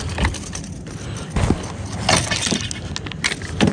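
Irregular light clicks, clinks and knocks of fishing tackle being handled on a kayak as a hooked fish is brought in on the line.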